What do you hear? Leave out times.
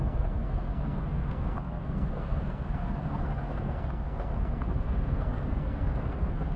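Pickup truck driving along a gravel road: a steady engine and road rumble, with wind buffeting the microphone.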